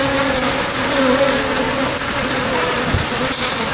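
Native Asian honeybees buzzing as a steady, low hum from a cluster of guard bees massed at the hive entrance. They are on the defensive against a hornet, shaking their abdomens together.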